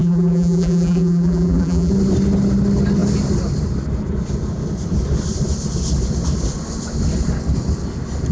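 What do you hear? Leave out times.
Tram running, heard from inside the car: a steady rumble with scattered knocks and rattles from the car over the rails.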